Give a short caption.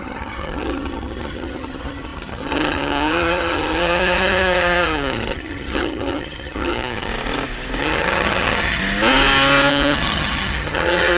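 Off-road vehicle engine revving up and down again and again, its pitch rising and falling in repeated sweeps, with wind rumbling on a helmet-mounted microphone.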